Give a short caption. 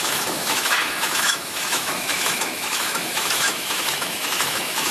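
Orbital coil stretch-wrapping machine running.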